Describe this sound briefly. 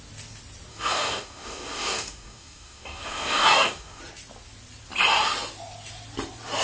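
A man breathing hard during push-ups.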